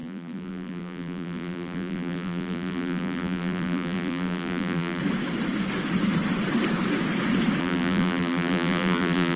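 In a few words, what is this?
rain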